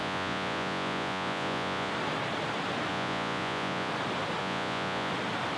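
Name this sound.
waterfall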